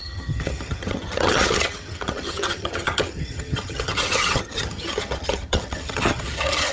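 Cardboard NBA Hoops blaster box being handled and torn open by hand, with one sharp snap about one and a half seconds in, then scattered clicks and crinkling of the box flaps and the foil card packs inside.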